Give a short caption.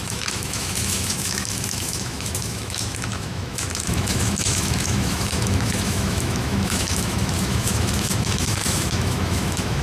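Crinkling, tearing and rustling of the plastic packaging of an instant ramen cup, a long run of small crackles.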